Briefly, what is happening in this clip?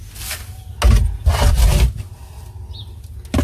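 Plastic slotted scoop raking and sifting through wood-shavings bedding, a rustling scrape in three bursts.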